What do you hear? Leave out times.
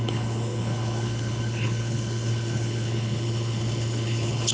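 Steady electrical hum with faint hiss.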